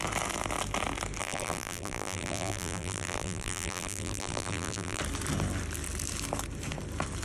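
Black plastic parcel wrapping and clear packing tape crinkling and crackling as it is slit with a utility knife and handled, with many small sharp clicks; the loudest rustle comes about one and a half seconds in.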